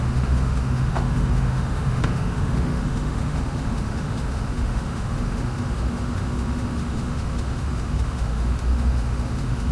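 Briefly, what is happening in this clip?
A clock ticking over a steady low hum.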